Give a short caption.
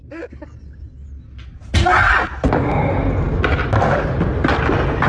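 Skateboard wheels rolling on rough asphalt: a steady rumble with several sharp clacks from the board.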